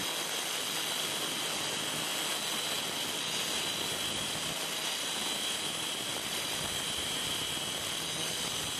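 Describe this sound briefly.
A 4½-inch angle grinder with a thin cutoff wheel slices steadily through steel angle iron, making a loud grinding whine with high ringing tones.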